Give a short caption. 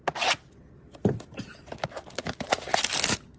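Plastic shrink wrap being torn and pulled off a cardboard trading-card blaster box.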